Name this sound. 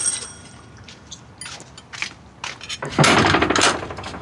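doorbell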